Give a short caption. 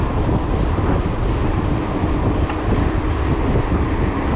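Wind buffeting the microphone of a riding cyclist's camera, over the rumble of tyres on the road.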